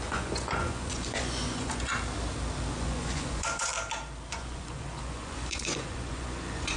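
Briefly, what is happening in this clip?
Small metal parts of a car's rear shock absorber and strut top mount clinking and clicking as they are handled and fitted together by hand.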